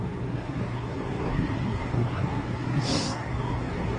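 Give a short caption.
Steady low hum of a commercial kitchen's running exhaust hood and gas range.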